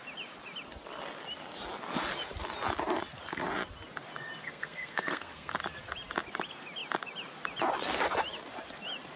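Outdoor field ambience: faint, short, high chirps repeating on and off, with several bursts of rustling or handling noise and a few light clicks, the loudest burst about seven and a half seconds in.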